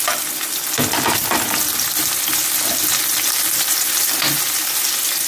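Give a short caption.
Onion, garlic and freshly added tomato sizzling in hot oil in a wok, stirred with a wooden spatula that knocks and scrapes against the pan now and then.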